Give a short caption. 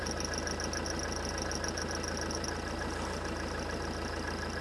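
Motor vehicle engine idling, a steady even drone with no change in speed.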